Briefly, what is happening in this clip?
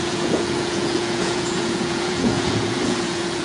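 Fruit grading and packing line machinery running.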